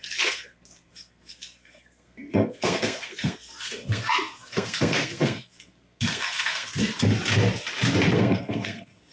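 Plastic bags of pap rustling and crinkling as they are handled and pulled off a fridge shelf, with the densest rustling in the last few seconds. A short whine-like sound comes about halfway through.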